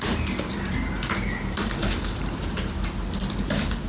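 Typing on a computer keyboard: about a dozen faint, irregularly spaced keystrokes.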